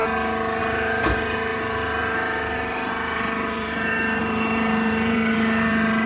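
Hydraulic rice husk baler's power unit running with a steady mechanical hum, its lower tone swelling slightly in the second half. A single light knock sounds just under one and a half seconds in.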